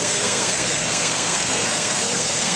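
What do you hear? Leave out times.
Tiered fountain: water pouring in a curtain off the rim of a stone basin and splashing into the pool below, a steady, unbroken rush.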